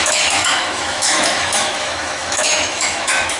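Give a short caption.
Rolling-ball marble machine of brass wire: glass marbles rolling along the wire rails and clinking against the metal and each other in irregular sharp clicks, some in quick clusters, with a light ringing after the strikes.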